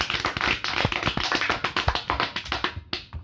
Sound effects > Human sounds and actions
multiple people clapping (really just many recordings of me clapping combined)
clapping, clap, claps, handclap, applause